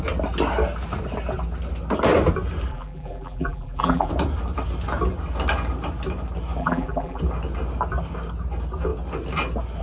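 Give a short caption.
Metal hand tools clinking and knocking on the flange bolts of a cast-iron circulator pump as they are loosened. Scattered clicks.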